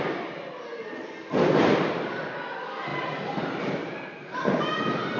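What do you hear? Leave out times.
Wrestlers' bodies landing on the wrestling ring mat with heavy thuds, echoing in a large hall.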